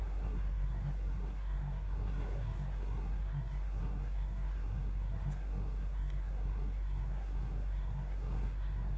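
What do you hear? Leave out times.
A steady low hum with a faint hiss above it, unchanging, and a few faint ticks now and then.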